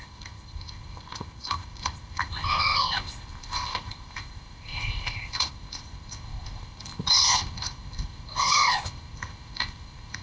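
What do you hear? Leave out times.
Siamese mother cat licking and chewing at her newborn kittens, a run of small wet clicks.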